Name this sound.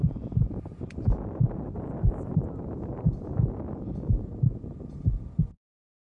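heartbeat effect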